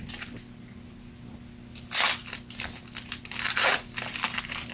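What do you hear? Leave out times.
A Panini Diamond Kings baseball card pack's plastic wrapper being torn open and crinkled by hand. It gives a scattered run of sharp crackles and rips.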